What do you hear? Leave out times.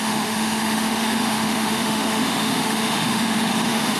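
Claas Jaguar 970 self-propelled forage harvester working flat out, chopping maize, with a John Deere tractor and trailer running alongside: a steady, unbroken engine drone with a chopping hiss over it, growing gradually louder as the machines come closer.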